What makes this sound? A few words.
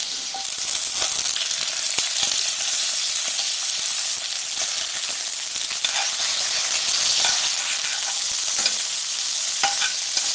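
frying food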